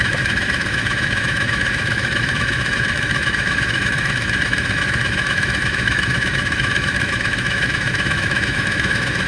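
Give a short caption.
Ducati sportbike engines idling steadily at a standstill.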